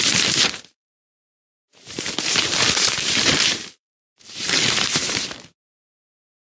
Handling a turning pages of a newspaper or journal.
Focusrite 2i2 3rd GEN
Sennheiser MKH50
news, read, magazine